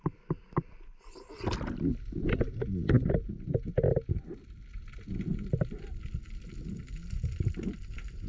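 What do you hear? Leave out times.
Muffled underwater sound of shore spearfishing: water gurgling and bubbling with many small clicks and knocks, and louder surges of rushing water now and then.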